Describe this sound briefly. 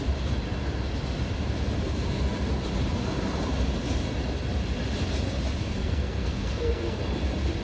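Freight cars of a coal train rolling steadily past a grade crossing: a continuous rumble with wheels clacking over the rail joints.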